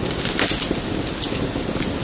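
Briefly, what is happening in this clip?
Campfire burning: irregular sharp crackles and pops over a steady low hiss.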